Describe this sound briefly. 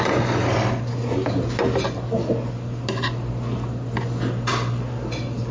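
Metal chopsticks clicking and scraping against metal bowls and a pot while noodles are eaten, with slurping now and then. A steady low hum runs underneath.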